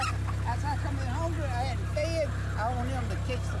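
A flock of chickens calling: short rising-and-falling calls, several overlapping, a few each second, with a louder call near the end, over a steady low hum.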